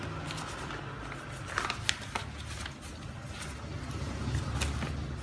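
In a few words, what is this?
paper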